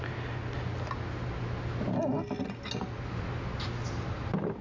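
Metal parts of a Harley Twin Cam 103 bottom end being handled as the crankcase is split and the flywheel assembly is freed: a few light clinks, a short grunt of effort about two seconds in, and a sharp metal knock near the end, over a steady background hum.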